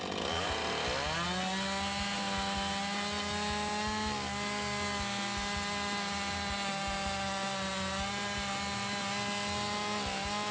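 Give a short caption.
Husqvarna two-stroke chainsaw cutting through a cypress slab.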